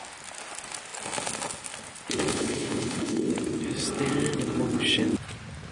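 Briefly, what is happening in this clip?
Wood campfire crackling and popping, with sausages sizzling on the grill over the coals. Indistinct voices come and go several times.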